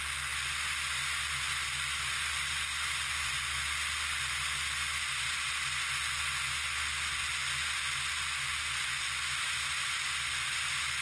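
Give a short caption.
Steady rush of airflow over the camera, with the low, even drone of a Pipistrel Virus ultralight's engine and propeller in cruise flight underneath. The sound does not change.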